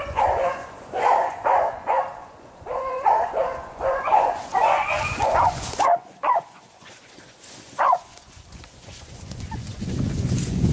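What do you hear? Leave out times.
A pack of rabbit-hunting beagles barking and baying, many voices overlapping, as the dogs work a rabbit's trail.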